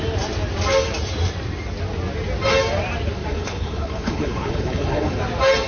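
Busy street background: a steady low traffic rumble with three short vehicle horn toots, spread about two seconds apart, over voices.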